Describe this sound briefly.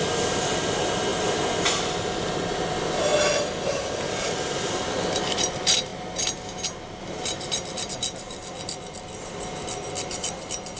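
CO2 laser engraving machine marking ceramic: a steady hum of fans and air.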